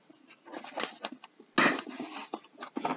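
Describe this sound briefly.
Cardboard packaging of an action-figure box being handled and pulled open: scattered rustling and scraping, with two sharp snaps or knocks.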